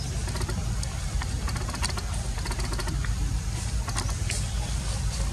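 Steady low rumble with scattered faint clicks and crackles, irregular and close together through the middle of the stretch.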